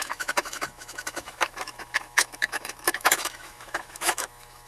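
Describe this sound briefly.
Irregular clicks, taps and light scrapes of a small metal hand tool and parts against an aluminium instrument chassis, as the front-panel terminal hardware is worked loose or fitted. A faint steady hum sits underneath.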